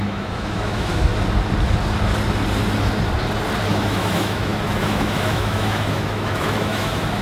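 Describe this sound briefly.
Motor yacht engines running with a steady low drone as the boat passes, over the rush of water from its wake.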